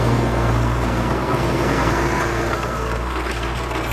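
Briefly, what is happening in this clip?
Fendt 415 Vario tractor engine running steadily under load while pulling a reversible plough.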